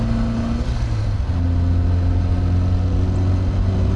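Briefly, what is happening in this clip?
Triumph TR3A's four-cylinder engine pulling hard on track. Its note climbs slowly through each gear and drops suddenly several times, at gear changes and lifts for corners.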